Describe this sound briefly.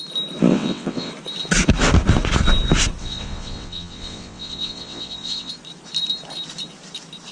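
Camera being picked up and repositioned.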